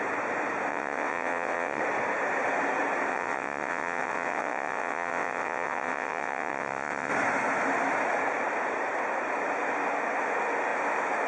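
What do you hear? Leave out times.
Electric-hauled intermodal freight train passing: a steady rolling rumble of wagon wheels on the rails.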